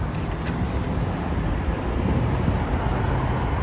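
Steady road traffic noise at a roadside, with wind rumbling on the microphone.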